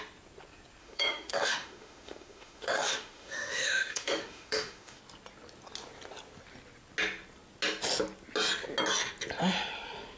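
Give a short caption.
Metal spoons and forks scraping and clinking against ceramic plates of rice, in irregular bursts of short clicks and scrapes.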